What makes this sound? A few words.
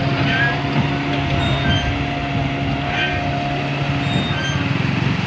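engine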